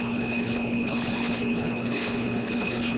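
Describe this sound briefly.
Gloved hand squeezing and mashing fried onions and crushed dried chilies on a plate: faint, irregular soft squishing and rustling of the plastic glove, over a steady electrical hum.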